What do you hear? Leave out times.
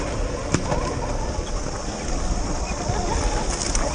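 Electric off-road motorcycle riding over a rough forest dirt trail: a heavy, steady rumble of wind and jolting on the bike-mounted microphone.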